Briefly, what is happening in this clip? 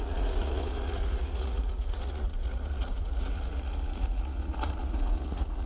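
N-scale model trains running along the layout's track: a steady mechanical running noise of small motors and wheels on rail, over a constant low hum.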